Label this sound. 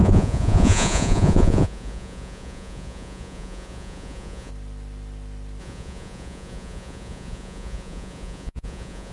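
mains hum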